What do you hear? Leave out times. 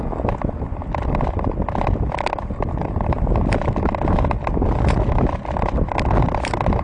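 Riding a bicycle, heard from a camera mounted on the handlebars: a steady low rumble of wind on the microphone and road noise, with frequent sharp clicks and rattles throughout.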